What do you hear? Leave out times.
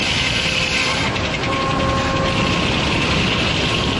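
Sawmill circular head saw ripping through a beech log.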